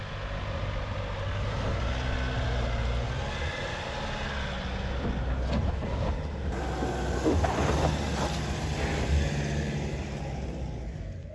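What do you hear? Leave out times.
4WD ute engine working under load as the vehicle crawls up a steep, undercut dirt bank, its revs rising and falling.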